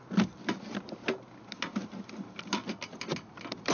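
Light clicks and small knocks of a used cabin filter's frame being handled and set down on the car's floor mat, with one sharper knock about half a second in and another near the end.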